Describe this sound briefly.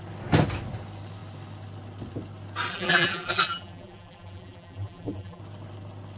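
Kitchen utensils clattering: a spoon and pan knocking and clinking.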